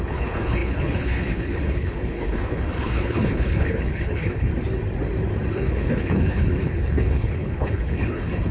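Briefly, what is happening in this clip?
Freight train of aluminum coal hopper cars rolling past close by: a steady rumble of steel wheels on the rails, with scattered clicks and clacks as the wheels pass over the rail.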